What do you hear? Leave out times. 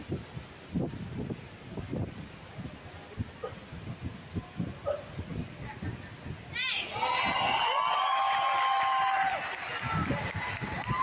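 Arena spectators murmuring and talking.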